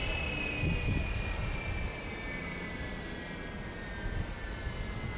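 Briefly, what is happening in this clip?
Jet engine whine falling slowly and steadily in pitch over a heavy low rumble.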